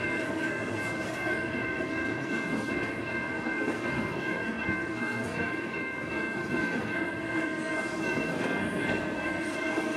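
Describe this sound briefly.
Double-stack intermodal container cars of a CN freight train rolling past: a steady, continuous rumble of steel wheels on rail, with a constant high-pitched whine running over it.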